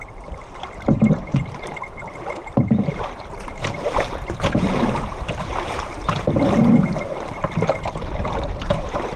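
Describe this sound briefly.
River water rushing and slapping against the bow of a moving canoe on fast, choppy current, with irregular splashes and hull slaps.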